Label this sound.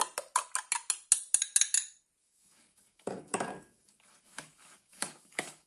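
spoon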